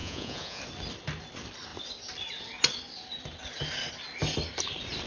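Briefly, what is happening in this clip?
Eating by hand at steel plates: fingers mixing rice and tearing roti, with mouth sounds and several sharp clicks of fingers on the metal plates.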